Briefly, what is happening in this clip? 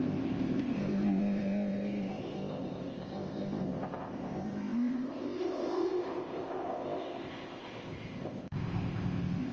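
Lamborghini Aventador V12 engines revving and accelerating past on the street. The pitch climbs and drops again and again with the gear changes.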